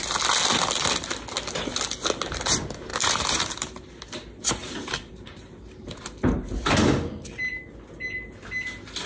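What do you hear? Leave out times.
Foil booster pack wrapper crinkling and tearing as a Pokémon card pack is opened, with a few louder rips.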